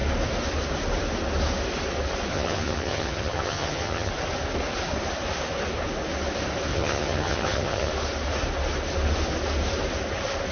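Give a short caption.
Wind buffeting the microphone aboard a small fishing boat under way, over the wash of water and a steady engine hum.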